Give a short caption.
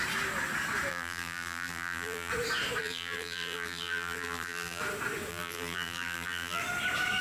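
Birds calling: a busy run of many short, rapidly repeated calls.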